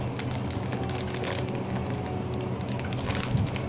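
Plastic candy bag rustling and crinkling as it is handled, with clusters of small crackly clicks.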